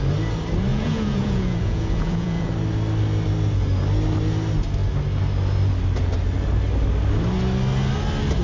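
Side-by-side UTV engine heard from on board, running steadily under load in the sand, with the revs climbing and dropping back twice: about a second in and again near the end.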